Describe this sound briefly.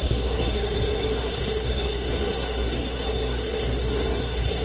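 Small lathe running steadily at constant speed, a steady hum with a high whine, spinning a nickel silver male ferrule that is being sanded with 400-grit abrasive paper on a block.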